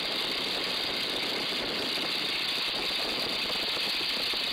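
Boeing-Stearman N2S-3 biplane in flight: its seven-cylinder Continental R-670 radial engine and propeller running steadily at cruise power, mixed with heavy wind rush over a camera mounted out on the wing struts.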